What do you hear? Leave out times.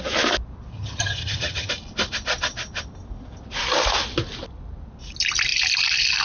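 Water poured into a small plastic container of rebar rods.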